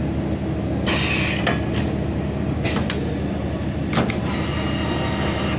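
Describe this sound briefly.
Automatic wire coiling, tying and packing machine running with a steady hum, with scattered clicks and clunks as it straps a coil of wire and moves it onto the roller conveyor.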